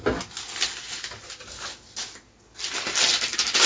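Plastic bags crinkling and rustling as a hand rummages through a shopping haul, with a short quiet gap about two and a half seconds in, then louder crinkling near the end as a plastic bag of gum balls is pulled out.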